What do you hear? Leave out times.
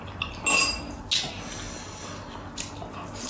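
Close-miked eating sounds of two people eating pork hock and rice by hand: chewing and mouth noises with scattered clinks of spoons on plates. A steady low hum runs underneath.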